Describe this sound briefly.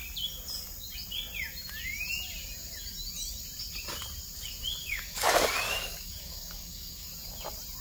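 Birds chirping steadily, with scattered footstep clicks.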